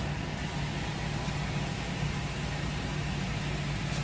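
Steady low machine hum, even throughout, with a couple of faint ticks.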